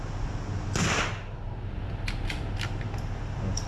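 A single rifle shot about a second in, sharp and loud with a short ringing tail. A few faint light clicks follow over the next two seconds.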